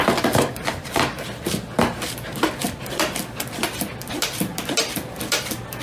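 Old English Sheepdog puppy scrabbling at a cardboard box, a string of irregular scratching and crackling clicks of cardboard.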